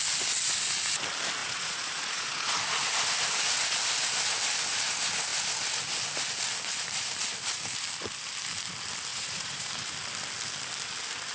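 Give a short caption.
Diced wild turkey meat sizzling in a frying pan over an open campfire, with a few sharp crackles from the fire.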